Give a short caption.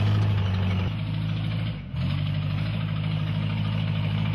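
Case bulldozer's diesel engine running, first at a steady lower speed.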